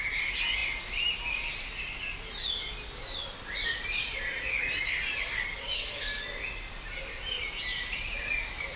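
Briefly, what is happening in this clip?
Dawn chorus of garden songbirds: many birds singing at once in a continuous, overlapping tangle of chirps, warbles and trills, over a steady low background hum.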